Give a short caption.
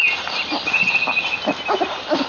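Central Asian Shepherd puppies squeaking and whimpering while nursing.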